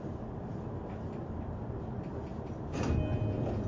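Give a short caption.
Inside an E233 series 2000 train car slowing into a station: a steady rumble of wheels and running gear.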